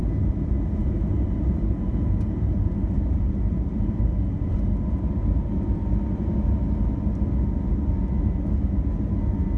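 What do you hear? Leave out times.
Airbus A321neo's Pratt & Whitney geared turbofan engines heard from inside the cabin, spooling up to takeoff thrust.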